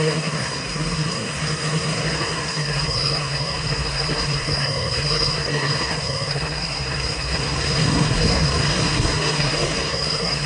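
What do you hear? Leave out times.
Quadcopter drone's electric motors and propellers whirring steadily, heard from the drone's own camera.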